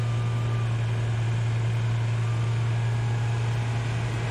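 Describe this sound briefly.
New Holland 8080 combine harvester running close by, its diesel engine and threshing and straw-chopping machinery droning steadily as it discharges chopped wheat straw onto a heap.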